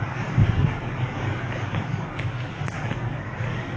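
Steady room tone of a large hall with a couple of soft low thumps about a second in and one sharp click near three seconds.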